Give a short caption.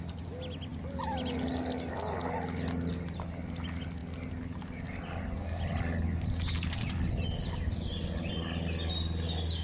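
Birds chirping and peeping, short high calls scattered throughout, over a steady low hum.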